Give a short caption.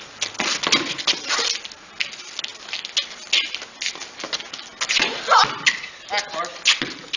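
A basketball bouncing on a concrete driveway.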